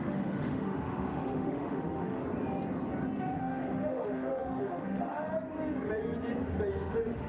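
Dark-ride soundtrack from the ride's speakers: character voices with sliding, swooping pitch, more of them in the second half, over a steady low hum.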